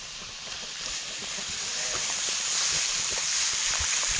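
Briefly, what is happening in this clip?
Food sizzling in hot oil in a cooking pot.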